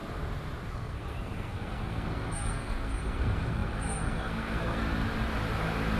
Xindian Rd., Xindian Dist., New Taipei City - walking in the Street
walking in the Street